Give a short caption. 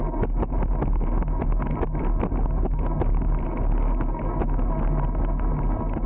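Wind buffeting the microphone of a camera on a moving bicycle, with a loud, steady low rumble from the ride and frequent small knocks and rattles from bumps in the road.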